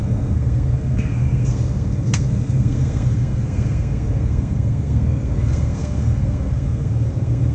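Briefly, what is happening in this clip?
Steady low rumble of background vehicle noise.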